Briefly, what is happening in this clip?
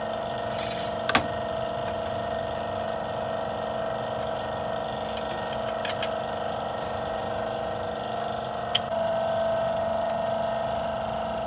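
Occasional sharp metal clinks of a socket extension and ratchet working on intake manifold bolts, over a steady mechanical hum with several fixed tones.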